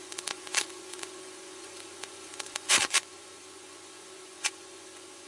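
Muffled clicks and knocks picked up by a camera mounted outside the cabin of a light aircraft in flight, over a faint steady hum. A sharp click comes about half a second in, the loudest knock about two and a half seconds in, and another click near the end.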